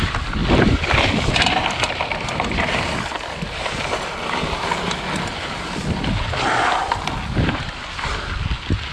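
A Trek Fuel EX 5 mountain bike riding over a dry, bumpy dirt trail. Wind rumbles on the microphone, and the tyres and frame rattle and knock irregularly over the rough ground.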